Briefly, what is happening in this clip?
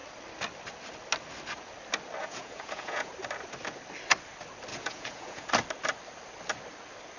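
Irregular light clicks and knocks, some in quick clusters, over a steady hiss.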